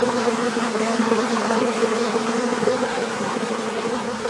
Essaim d'abeille noire sur une branche, gros plan.
Quelques oiseaux.
Ouessant, Bretagne, France, été 2021.
Recorded with Schoeps MS, reduced to LR stereo
recorded on Sounddevice 633
Black-bees swarm on a branch, close-up